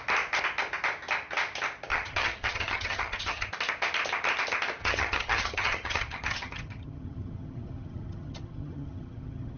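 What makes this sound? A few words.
clapping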